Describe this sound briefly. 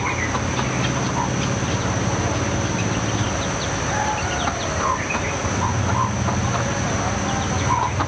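Chickens clucking amid many short bird chirps, over a low murmur and a steady high tone.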